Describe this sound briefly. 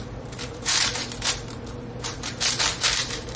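5x5 Rubik's cube being turned fast by hand: rapid bursts of plastic clacking as the layers rotate, broken by short pauses. A faint steady hum lies underneath.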